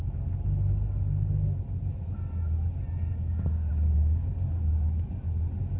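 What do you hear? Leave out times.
Off-road jeep's engine and drivetrain rumbling steadily as it drives along a rough dirt track, heard from inside the vehicle.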